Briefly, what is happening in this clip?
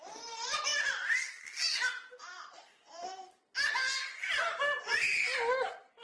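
Baby laughing in long belly-laugh bouts.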